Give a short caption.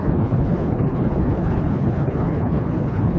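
Boeing 777 passenger-cabin noise: a steady, unchanging rumble of engine and airflow noise.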